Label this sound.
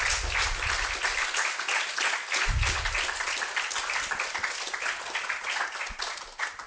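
applause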